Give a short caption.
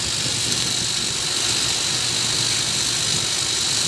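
Vibratory bowl feeder running: a steady buzzing hum with the metallic rattle and scattered clinks of steel pins shaking along the bowl's spiral track.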